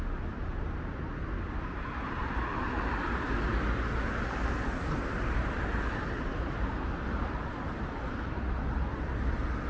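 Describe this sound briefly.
City street traffic.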